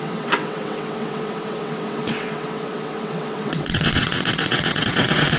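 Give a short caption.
MIG welder laying tack welds on a steel mower-deck bracket.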